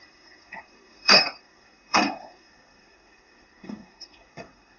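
Spatula knocking and scraping against a kadai while stirring wet chopped pineapple: about five separate clinks, the two loudest close together a little over a second in.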